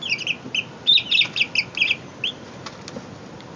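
Day-old Brahma chicks peeping: short, high-pitched peeps in quick succession, thickest in a flurry a little over half a second in and thinning out near the end, with a few faint clicks.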